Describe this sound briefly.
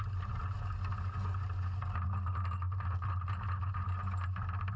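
Underwater noise of a scallop dredge under tow along the sea floor: a steady, loud low hum with a fainter higher drone over it, and constant fine crackling.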